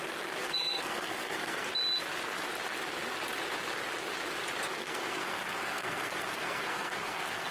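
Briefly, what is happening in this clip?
Steady rain falling.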